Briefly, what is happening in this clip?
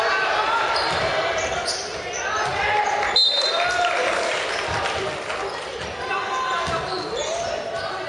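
Basketball game on a wooden gym floor: the ball bouncing and players' shoes knocking on the court, with many voices calling and shouting, echoing in the large hall.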